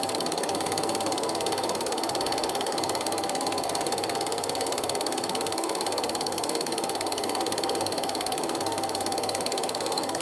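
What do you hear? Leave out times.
Home-movie film projector running: a steady mechanical whirr and clatter of the film transport, unchanging throughout.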